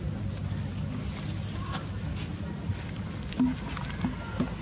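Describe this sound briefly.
Outdoor ambience: a steady high insect drone over a low hum.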